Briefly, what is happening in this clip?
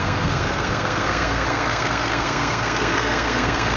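Tractor diesel engine running loudly and steadily.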